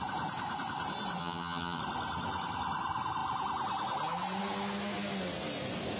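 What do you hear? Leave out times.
Many motorcycle engines running and revving together in a slow-moving group, with a police siren over them.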